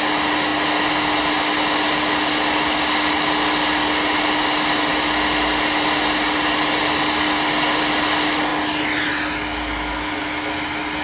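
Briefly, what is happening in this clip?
Hot air rework station blowing on a laptop motherboard while a SOIC-8 BIOS chip is soldered back in place.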